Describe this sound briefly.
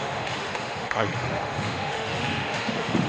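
Table tennis ball clicking off paddles and bouncing on the table during a rally, over steady background chatter.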